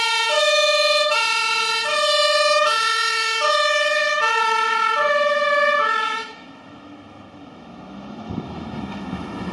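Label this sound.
siren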